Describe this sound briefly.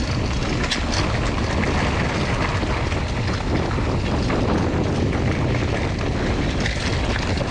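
Wind buffeting the microphone of a camera carried on a moving mountain bike: a loud, steady low rumble.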